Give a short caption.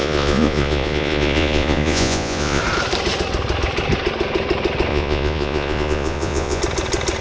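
Two-stroke dirt bike engine running at steady low revs with an even, rapid pulse.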